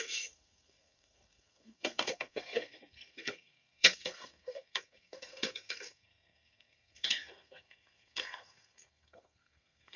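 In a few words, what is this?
spatula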